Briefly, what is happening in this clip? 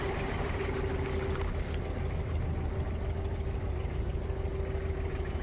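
Diesel engine of a wooden abra water taxi idling steadily at the pier, an even low hum with no change in speed.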